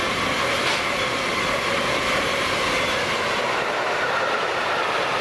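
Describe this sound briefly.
Freight train of tank wagons passing at speed.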